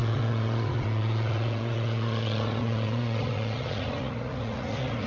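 Unimog truck engine pulling steadily under load as the truck climbs a steep dirt hill. The revs hold even, with a brief dip near the end.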